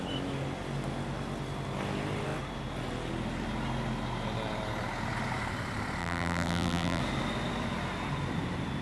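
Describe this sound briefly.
Diesel engine of a large intercity coach pulling away and driving past.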